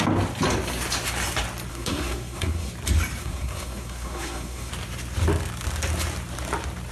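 A spark plug wrench being worked on a spark plug in an aluminium motorbike cylinder head: a few scattered light metal clicks and knocks as the plug is threaded in by hand, with rustling of gloves and sleeves.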